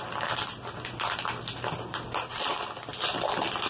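Foil booster-pack wrappers crinkling on and off as trading-card packs are handled and opened.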